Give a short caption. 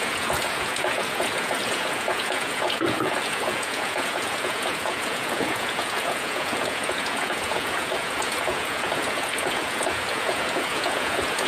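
Steady hiss and patter of rain, with scattered drips and no regular beat.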